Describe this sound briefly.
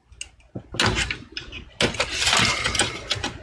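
Hands fitting and handling plastic and metal computer parts inside a PC case: scattered irregular clicks, taps and knocks, with short quiet gaps between bursts.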